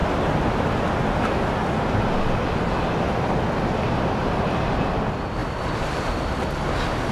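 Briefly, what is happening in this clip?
Steady rush of water from a passing motor yacht's bow wake and wash, with wind on the microphone.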